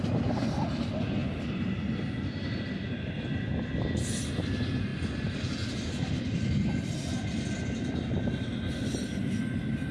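BNSF double-stack intermodal train's well cars rolling past close by: a steady rumble of wheels on rail.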